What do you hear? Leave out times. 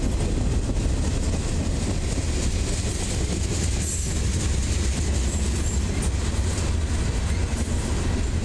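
Freight train of boxcars, covered hoppers and gondolas rolling past at close range: a steady rumble of steel wheels on the rails.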